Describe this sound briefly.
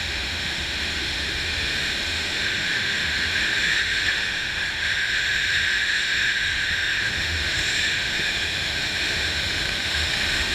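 Racing kart's engine running hard at speed, a steady high-pitched engine note over a low rumble, recorded by a camera mounted on the kart.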